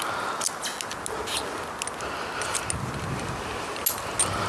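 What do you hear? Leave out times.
Metal climbing hardware clicking and clinking as rope and carabiners are handled around a tree stem while a climber sets an anchor point.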